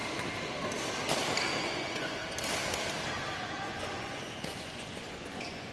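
Badminton shuttlecocks being struck by rackets: several sharp hits a second or two apart over a steady hall background.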